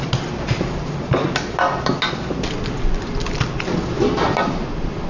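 Food-prep handling sounds: scattered light knocks and clinks of dough and gloved hands against stainless-steel trays and counter, over a steady low kitchen machine hum.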